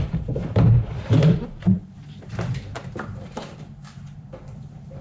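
Outboard engine cowling being unlatched and lifted off: a few loud clunks and knocks in the first two seconds, then lighter clicks and rattles.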